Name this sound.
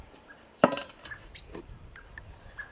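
spoon and glass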